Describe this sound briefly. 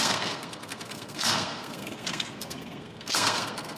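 Charles Babbage's difference engine being hand-cranked.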